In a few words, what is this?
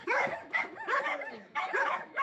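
dog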